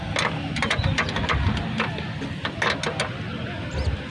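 Scattered light clicks and taps of starter motor parts being handled and set down during disassembly.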